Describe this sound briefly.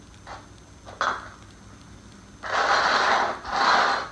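Small terracotta flower pots slid and shuffled by hand across a wooden floor: a few light knocks.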